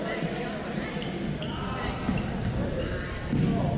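Many voices chattering and calling across a large, echoing sports hall, with scattered sharp hits of badminton rackets on shuttlecocks. A louder thud comes about three and a half seconds in.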